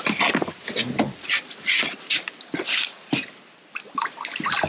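Fishing tackle being handled: a string of short, irregular knocks and rustles from the rod, reel and landing-net pole as a fish is played toward the net.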